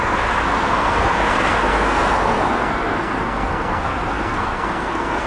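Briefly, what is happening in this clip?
Boeing 747-400 on final approach with landing gear down, its four turbofan engines giving a steady rushing roar that swells a little as the jet comes closer.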